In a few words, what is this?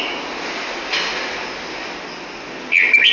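songbird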